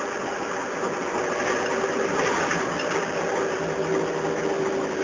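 Small motorcycle engine running steadily while riding, a constant hum over an even rushing noise.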